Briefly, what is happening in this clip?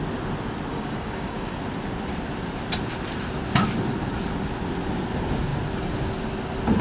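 Tram's steel wheels rolling slowly over temporary rails laid on wooden blocks, used for moving the car between a trailer and the track. Three heavy clunks and several lighter knocks and sharp metallic clicks ring out as the wheels cross the rail joints, over a steady hum.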